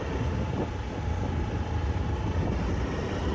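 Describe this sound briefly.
A vehicle on the move.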